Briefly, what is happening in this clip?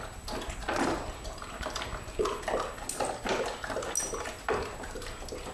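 Blue Weimaraner eating water-soaked dry dog food from a bowl.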